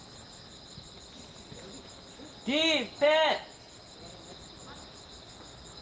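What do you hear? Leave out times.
Crickets chirping steadily.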